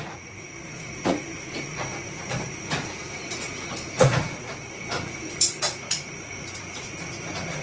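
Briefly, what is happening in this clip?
Plastic casing parts of a split air-conditioner indoor unit knocking and clicking as they are handled and set down, in irregular separate knocks.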